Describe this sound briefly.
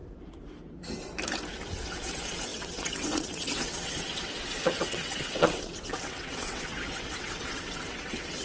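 Kitchen sink faucet running, with water splashing over hands as they are rinsed and rubbed under the stream.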